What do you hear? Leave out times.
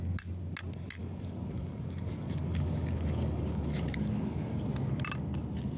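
Cooking sounds from an aluminium pot on an outdoor fire: liquid poured in and a metal spoon stirring, scraping and clinking against the pot, with a steady low hum under the first part. Later comes a series of sharp clicks.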